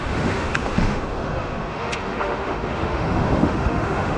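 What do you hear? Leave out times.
Wind buffeting the microphone over small waves lapping in shallow water: a steady rushing noise with a few faint splashes and clicks.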